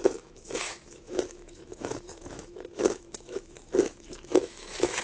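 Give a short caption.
Crushed ice crunching in dense, irregular crackles that come in heavier spells.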